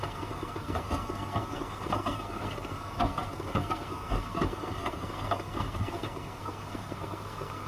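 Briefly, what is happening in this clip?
Miele front-loading washing machine in its first rinse, the drum turning a water-soaked duvet: water sloshing and splashing against the door over a steady low hum.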